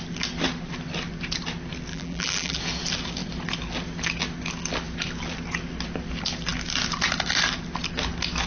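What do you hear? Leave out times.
Close-miked eating of oven-fried chicken wings: irregular crisp crunches as the skin is bitten, with wet chewing between them. A faint steady hum runs underneath.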